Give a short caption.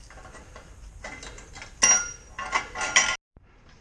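Steel bars and brackets of a homemade three-point hay unroller clanking and rattling as they are handled on a concrete floor.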